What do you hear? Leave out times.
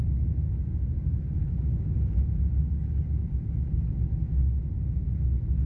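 Airliner cabin noise as the plane rolls along a runway: a steady low rumble of engines and rolling, with a few faint steady whining tones above it.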